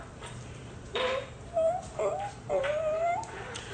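A few short, high-pitched whimpering vocal sounds whose pitch wavers up and down, starting about a second in.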